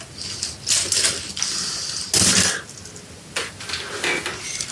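Light clatter of a 3D-printed plastic Strandbeest leg model with gears being handled and moved across a table, with a sharper knock about two and a half seconds in as it is set down.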